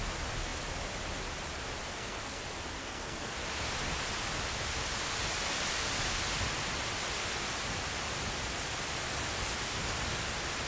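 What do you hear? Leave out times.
Wind gusting and rushing through trees and leaves, a steady hiss.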